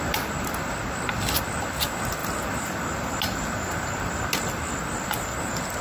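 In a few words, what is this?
ambience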